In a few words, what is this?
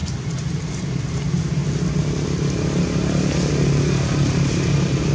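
vehicle engine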